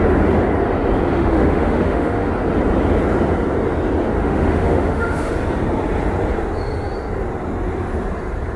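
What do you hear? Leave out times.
New York City subway train running along the track, heard from inside the car: a steady rumble of wheels and motors.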